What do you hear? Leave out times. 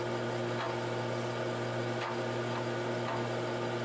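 Heathkit H-47 8-inch floppy disk drive working while the operating system is written to the disk during a sysgen.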